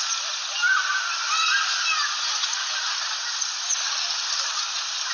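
Small songbirds giving a few short chirping calls, mostly between about a half and two seconds in, over a steady background hiss.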